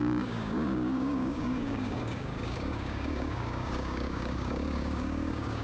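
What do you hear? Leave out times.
Dirt bike engine revving up and down again and again as the bike is ridden over a rough track, heard from a helmet camera on the rider.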